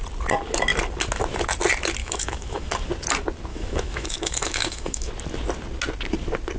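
Shell of a boiled fertilized egg being cracked against another egg and picked off by hand: a run of small sharp cracks and crackles.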